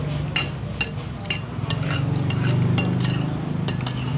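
Metal fork and spoon clinking and scraping against a ceramic plate while scooping up rice, in a string of light clinks about two a second over a steady low hum.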